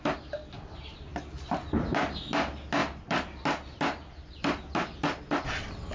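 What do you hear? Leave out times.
Knife being driven through food on a wooden board by blows from a wooden stick.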